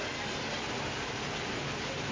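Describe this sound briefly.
Steady mechanical noise of a fish-processing line running: stainless-steel processing machine and plastic modular conveyor belts, an even rushing hiss like running water.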